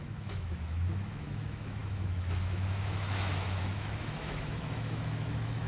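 Truck engine running steadily while driving on soft beach sand, with wind and surf noise over it.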